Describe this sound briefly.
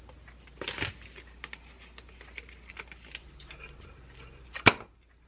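Packaging being handled on a countertop: a paper sleeve rustling as it slides off a plastic yogurt cup.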